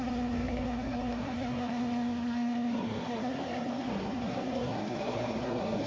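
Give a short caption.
Self-propelled forage harvester chopping standing corn for silage, its engine and cutterhead running steadily: a loud, steady drone with a constant hum in it.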